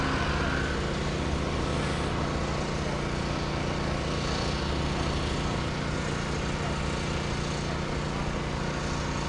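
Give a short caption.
Pressure washer running steadily: a constant engine-like drone with a steady low hum.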